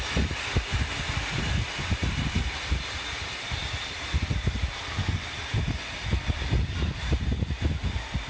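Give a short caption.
Passenger train of heritage carriages rolling past on steel rails.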